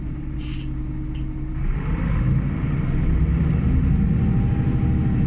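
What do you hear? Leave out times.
Euro 3 diesel engine and Voith automatic gearbox of a Solaris Urbino 18 III articulated city bus, heard from aboard while driving.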